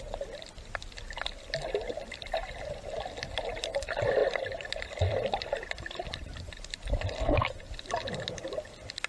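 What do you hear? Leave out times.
Water sounds from a snorkeling dive: a murky sloshing wash with scattered sharp clicks and crackles, and a few low thumps.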